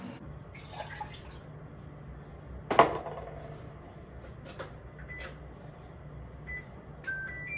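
Glass jars and kitchen utensils being handled on a stainless-steel counter: one loud clunk about three seconds in, a few lighter clicks, and several short high pings near the end, over a low steady room hum.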